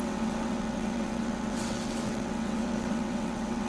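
Jingke 4060 CO2 laser cutter's ventilation and cooling equipment humming steadily, with a brief hiss about two seconds in.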